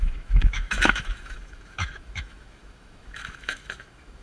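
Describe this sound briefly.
Wind buffeting the microphone as a hang glider touches down.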